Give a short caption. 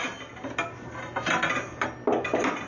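Hammer blows driving a copper pipe brace with flattened ends up between wooden floor joists to wedge it tight.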